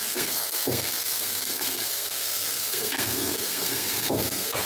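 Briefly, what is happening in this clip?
Sliced raw onions sizzling in hot oil in an iron wok while they sauté, with a few light knocks along the way.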